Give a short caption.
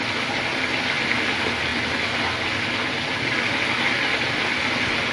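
Chicken livers frying in hot oil in a pot: a steady sizzle.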